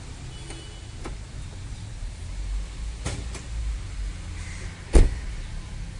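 Car door of a Mercedes ML 350 opened with a couple of sharp latch clicks, then shut with one loud, solid thump about five seconds in, over a low rumble.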